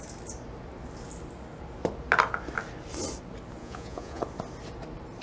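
Quick oats poured from a canister into a measuring cup over a stainless steel mixing bowl, a soft rustle, then a scatter of light clicks and taps of kitchenware at the bowl, the loudest about two seconds in.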